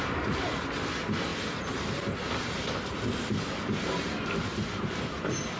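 Paintbrush working wood impregnator into a wooden window frame: irregular soft taps and rubbing strokes over a steady background hiss.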